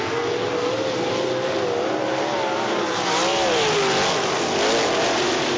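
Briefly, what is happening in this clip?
Several sprint car engines running hard around a dirt track, their pitch rising and falling as they lift into the turns and accelerate out.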